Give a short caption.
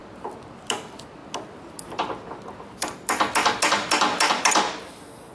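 Small metal parts of a VW Beetle pedal cluster clicking and clinking as they are worked on with a screwdriver.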